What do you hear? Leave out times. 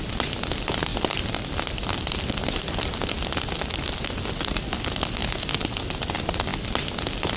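Wood fire crackling: frequent sharp pops and snaps over a steady hiss with a low rumble.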